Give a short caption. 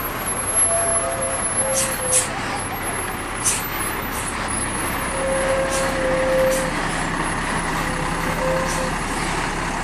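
Large vehicles driving past: a diesel truck and a tour bus running by, with people's voices.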